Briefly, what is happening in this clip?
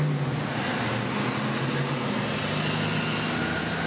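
2007 Pierce Quantum fire engine's diesel engine running steadily as the pumper pulls out and drives off, with street traffic noise around it.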